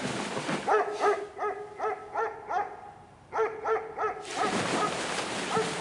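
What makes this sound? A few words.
dog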